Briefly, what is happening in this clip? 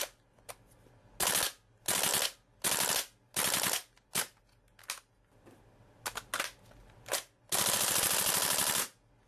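WE G39 (G36) gas blowback airsoft rifle firing, its bolt slamming back and forth with each shot: a string of single shots.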